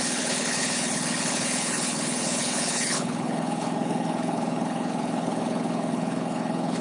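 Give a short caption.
A homemade circular-saw bench, driven by a diesel engine, runs steadily, and its blade rips through timber in three long cuts.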